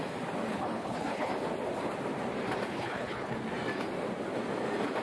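BNSF double-stack intermodal freight train passing close by: the steady rolling noise of its container well cars' wheels on the rails.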